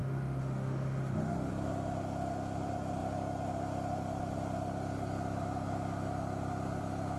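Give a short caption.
Small portable inverter generator's engine running steadily.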